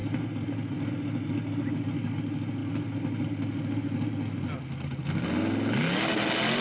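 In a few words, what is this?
jeep engine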